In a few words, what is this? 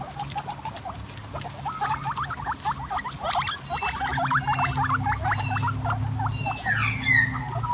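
guinea pig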